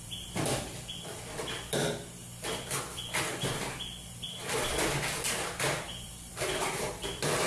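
Baby bottles and kitchen containers being handled during bottle preparation: a series of knocks and clatter as things are picked up and set down, four of them sharp.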